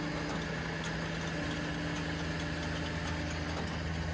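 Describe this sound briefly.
Tractor diesel engine idling with a steady low hum.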